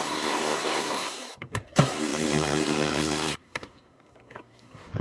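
Cordless ratchet's motor whining steadily as it spins a bolt out. It stops about one and a half seconds in, a few clicks follow, then it runs again for another second and a half and stops.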